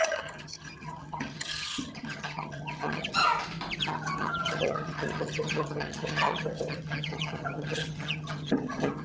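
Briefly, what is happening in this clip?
Chickens clucking and chicks cheeping, many short calls.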